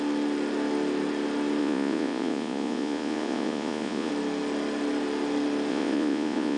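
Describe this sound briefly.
Outboard motor of a small boat running at a steady cruising speed: a constant drone that holds one pitch throughout.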